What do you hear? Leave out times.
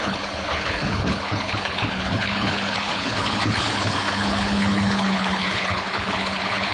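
Model trains running on the track: a steady electric motor hum that swells and fades, with light clicks of wheels passing over rail joints and points.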